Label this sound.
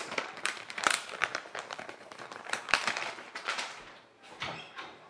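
plastic bag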